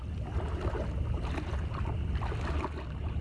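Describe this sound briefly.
Legs wading through floodwater, the water sloshing and splashing irregularly with each stride, over a steady low rumble.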